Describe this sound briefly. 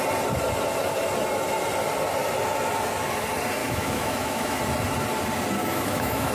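Handheld hair dryer running steadily, its rushing air carrying a steady whine, as it blows on a wet dog's coat.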